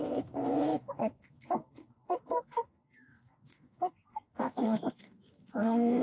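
Backyard hens making contented 'happy chicken sounds'. Their low, drawn-out trilling calls and short clucks are played back through a video call, with one long, loud call near the end.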